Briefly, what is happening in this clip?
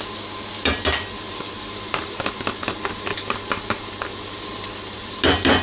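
Vegetables and bacon frying in a pan with a steady sizzle. Over it, a utensil scrapes and taps against the sauce tub as the sauce is scraped out.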